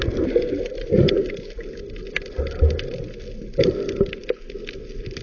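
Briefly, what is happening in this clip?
Muffled underwater sound picked up by a camera below the surface while snorkeling: water gurgling and sloshing, dull and bass-heavy.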